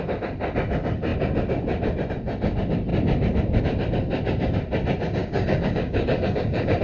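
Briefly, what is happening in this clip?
Large-scale garden-railway model of a narrow-gauge steam locomotive running along ballasted track, heard on board: a steady rumble and rattle of wheels and running gear.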